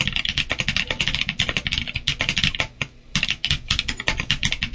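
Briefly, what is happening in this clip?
Fast, continuous typing on an MKC75 mechanical keyboard built plateless over a case foam sheet, with Kailh Cream linear switches, WS stabilizers and doubleshot ABS keycaps.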